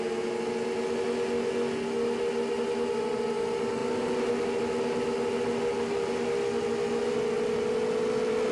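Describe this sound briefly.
QAV250 quadcopter's Lumenier 2000kv brushless motors spinning Gemfan 5x3 props in steady flight: a loud multi-tone whine whose pitches waver slightly with throttle, over a constant hiss.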